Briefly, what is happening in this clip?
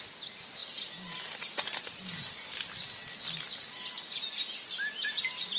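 A bee buzzing in short bursts at lemon blossoms, over many small birds chirping in the background.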